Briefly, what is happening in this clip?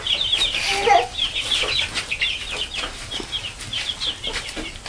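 A flock of chickens clucking and squawking as they are chased around the pen.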